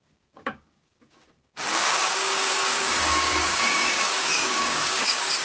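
Electric drill in a wooden drill-press stand starting up about one and a half seconds in and running steadily with a high whine while a 9 mm bit bores through a plywood block, stopping near the end.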